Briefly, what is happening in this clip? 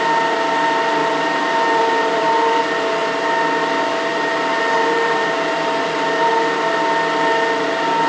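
Single-jet, vertical-axis Pelton micro-hydro turbine and its directly coupled permanent-magnet generator running steadily. It makes a steady whine of several fixed tones over an even rushing noise.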